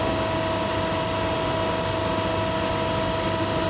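Busbar punching machine running idle between strokes: a steady, even hum with a couple of steady tones over it and no punching blows.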